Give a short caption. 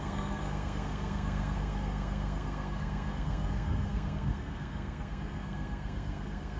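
Steady low rumble of a container freight train running along the line through the station.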